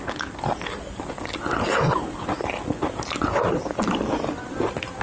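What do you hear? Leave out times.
Close-miked eating by hand: mouthfuls of Maggi masala noodles and egg are bitten and chewed, with wet mouth clicks and smacks.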